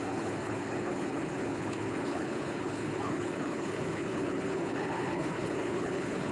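Steady cabin noise of a Boeing 747-400 taxiing: a constant hum and rush from the jet engines and cabin air, with no change in level.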